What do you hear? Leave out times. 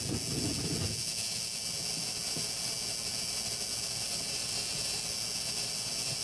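Homemade paper-clip motor, a magnet-wire coil spinning at about 6800 RPM on paper-clip supports over a neodymium magnet, running steadily with a high hiss and a low hum.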